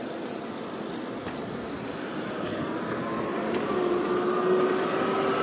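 Forklift engine running, growing louder from about halfway, with a whine that comes in about two and a half seconds in and rises slightly in pitch.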